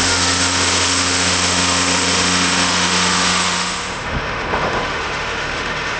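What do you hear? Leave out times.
TimberKing 2520 portable band sawmill's engine running steadily while the band blade cuts through a log.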